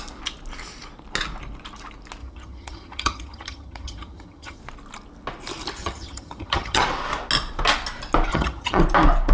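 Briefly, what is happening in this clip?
Table eating sounds: metal chopsticks and a spoon clicking and scraping on ceramic bowls and plates, with chewing of raw oysters.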